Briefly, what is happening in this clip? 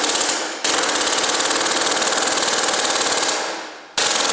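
Pneumatic air hammer running in rapid repeated strikes, driving the caulked edge of a filter cloth into the groove of a filter press chamber plate.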